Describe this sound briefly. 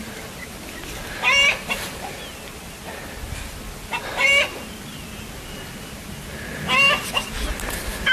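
Chickens clucking.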